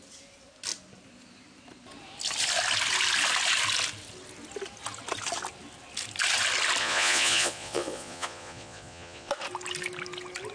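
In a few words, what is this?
pouring water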